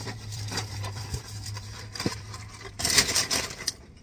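Close-up chewing of a crunchy fried empanada: small crackling crunches, with a louder crackly stretch about three seconds in. A low steady hum runs underneath and stops around the same time.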